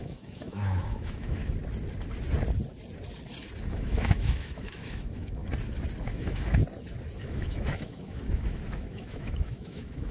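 Strong wind gusting against a tent, buffeting the microphone with a low rumble that swells and fades every second or two, with the tent fabric flapping in sharp snaps.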